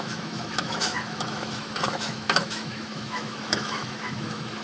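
A ladle stirring sugar syrup in a metal wok, scraping and clinking against the pan in scattered, irregular knocks, over a steady low hum.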